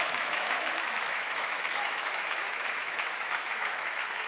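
Spectators in a sports hall applauding: a dense, steady wash of clapping that swells up at the start and eases slightly near the end.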